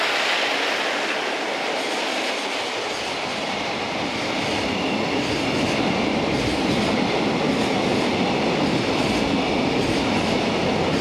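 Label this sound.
freight train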